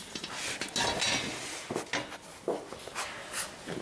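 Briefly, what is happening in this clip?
Five-week-old Labrador retriever puppies playing with and chewing plush toys: irregular scuffling, rustling and small knocks.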